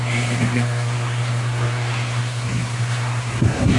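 Electric pedestal fan running with a steady low motor hum and rush of air; the hum cuts off suddenly near the end, followed by knocks and rattles.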